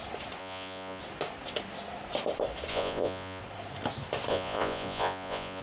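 A puppy's claws clicking and paws tapping on a hardwood floor as it scrabbles and pounces: irregular sharp clicks, coming in clusters from about one and a half seconds in.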